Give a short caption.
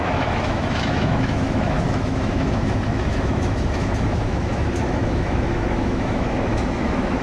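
Automatic car wash machinery running: rotating brushes scrubbing a car under water spray, a loud steady rumble and swish.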